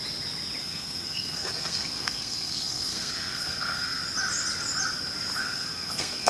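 Insects trilling on one steady high note, with a bird calling a short series of repeated notes in the middle and a sharp click near the end.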